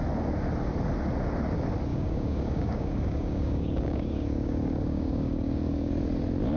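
Suzuki DR-Z400 supermoto's single-cylinder four-stroke engine running under way at cruising speed, heard from the rider's helmet over heavy wind rush. The engine pitch climbs slowly, then rises and falls briefly near the end.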